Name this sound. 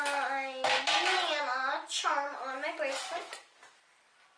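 child voice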